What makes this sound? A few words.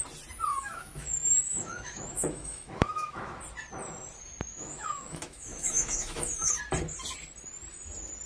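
marmoset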